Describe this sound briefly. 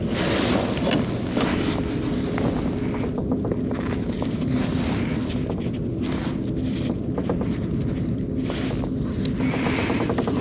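Handling noise from fishing tackle as a rig with a two-ounce sinker is tied in a kayak: a few short clicks and knocks over a steady low hum.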